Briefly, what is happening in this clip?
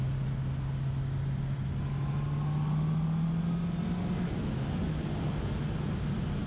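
Motorcycle engine running at a steady road speed.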